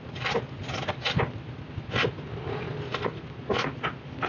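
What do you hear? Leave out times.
Kitchen knife cutting raw chicken breast into cubes on a wooden cutting board: faint irregular taps and knocks of the blade meeting the board.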